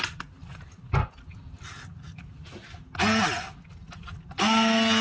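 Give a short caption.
Stick blender puréeing pineapple flesh inside the hollowed-out fruit, run in short bursts.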